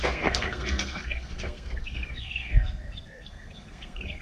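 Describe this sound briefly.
Small birds chirping: quick, high, downward-sliding notes repeated many times.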